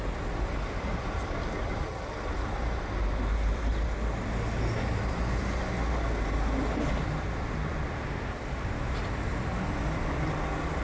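Roadside traffic noise: vehicle engines running at an intersection, with a steady low rumble and a faint engine hum that comes and goes.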